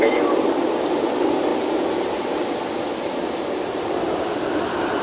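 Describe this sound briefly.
Steady road and engine noise inside a moving car's cabin.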